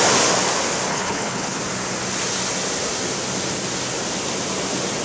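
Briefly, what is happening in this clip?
Pacific Ocean surf breaking and washing up a sandy beach, rising and falling with each wave in about four surges.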